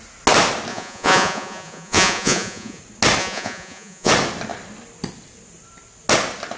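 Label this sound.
firework cake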